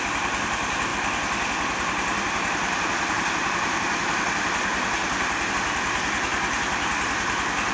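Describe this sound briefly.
Truck-mounted rice mill running steadily: its diesel engine driving the huller and polisher, with a fast low engine beat under a continuous whirring hiss from the milling machinery.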